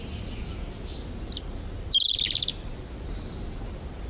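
A small bird calling: a few high chirps, then a short rapid trill about two seconds in.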